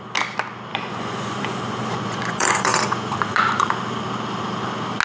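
Hollow plastic surprise-egg capsule halves clicking and knocking as they are handled and pulled apart, a few separate sharp clicks with the loudest about two and a half seconds in and another near the end, over a steady low hum.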